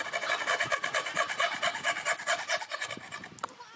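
Hand saw cutting into a pine board in fast, short, even strokes, about four a second. The sawing stops shortly before the end.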